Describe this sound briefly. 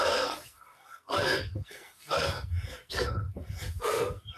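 A man panting hard from exertion during a workout.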